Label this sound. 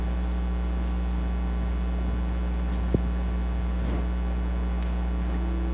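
mains hum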